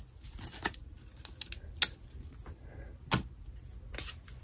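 Paper washi tape being unrolled and torn off its roll by hand: scattered small crackles and clicks, with a sharp snap about two seconds in and another a little over a second later.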